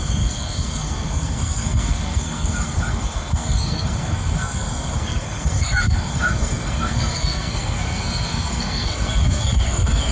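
Gusty wind buffeting the microphone in uneven rumbling blasts, with short bird calls scattered over it, more frequent near the end.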